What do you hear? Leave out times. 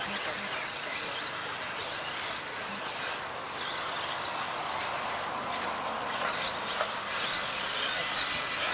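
Electric brushless-motored 1/10-scale RC off-road buggies racing, their motors whining up and down in pitch as they speed up and slow down.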